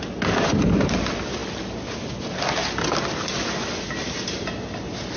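Cardboard packing and clear plastic wrap rustling and crinkling as a metal strainer insert is lifted out of a box and unwrapped, with a few sharper rustles and light knocks. The loudest handling comes about half a second in, and the sound grows quieter toward the end.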